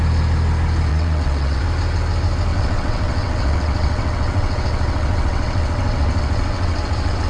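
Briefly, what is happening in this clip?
Cat wheel loader's diesel engine idling steadily, heard from inside the cab, as the machine warms up with its fluids still cold.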